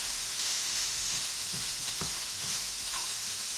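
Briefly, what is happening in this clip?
Fried rice sizzling in a hot pan while it is stirred, just after soy sauce has gone in.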